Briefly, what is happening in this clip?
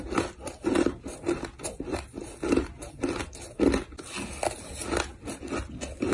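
Close-miked crunching and chewing of mouthfuls of crushed ice, a dense run of sharp crunches throughout.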